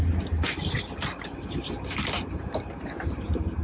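Hard plastic parts of a Transformers action figure being handled and pushed together during its transformation: a string of faint, irregular clicks and taps as tabs are worked into their slots.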